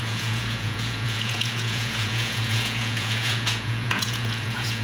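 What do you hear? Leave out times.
Steady low hum under an even hiss of a lit gas stove burner heating a pot of water, with a few faint clicks.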